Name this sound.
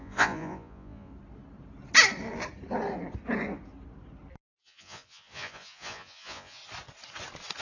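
puppy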